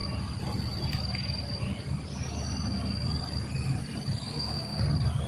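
Insects trilling in a steady high, thin tone that breaks off briefly a few times, over a low rumble.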